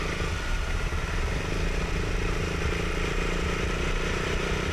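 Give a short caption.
A motorcycle ridden along a road, heard from a camera held close to the riders: a steady low rumble of engine and wind on the microphone.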